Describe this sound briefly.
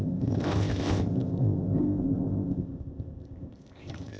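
Water splashing beside a boat hull as a hooked barramundi is brought alongside and lifted out by hand.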